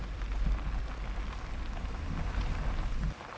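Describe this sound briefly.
Vehicle bouncing along a rough, washboarded gravel road: a loud low rumble of tyres and suspension, with knocks and rattles from the bumps.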